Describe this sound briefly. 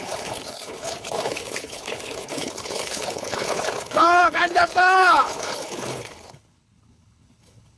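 Long wavering vocal sounds over a steady rough noise.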